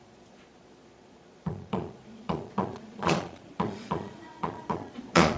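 After a quiet stretch, an irregular series of sharp knocks begins about one and a half seconds in, roughly two a second, with a few strikes much louder than the rest.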